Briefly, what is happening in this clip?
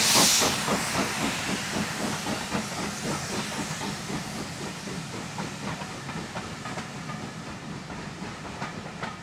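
Steam locomotive working under steam, its exhaust beating in an even, rapid chuff over loud hissing steam.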